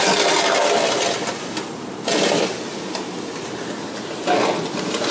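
Snow crunching and scraping in rough, noisy stretches: a longer one at the start, then short ones a little after two seconds and around four and a half seconds.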